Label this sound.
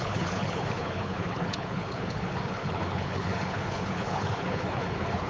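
background noise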